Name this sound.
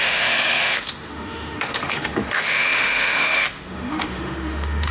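cordless drill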